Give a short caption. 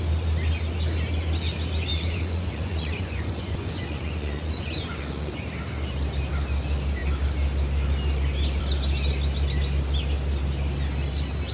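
Small birds chirping and singing in a continuous background chorus of short high notes.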